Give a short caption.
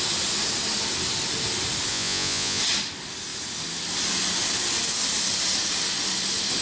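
Heavy diesel trucks coming slowly down a wet hairpin. A steady hiss of tyres on the wet road runs over the low engine sound, with several short sharp bursts.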